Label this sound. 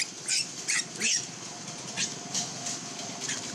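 monkey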